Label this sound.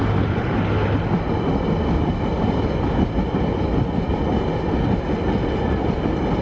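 freight train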